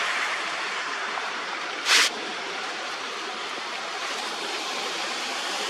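Steady rushing outdoor noise, like wind or distant running water. About two seconds in, a single short, high hiss stands out above it.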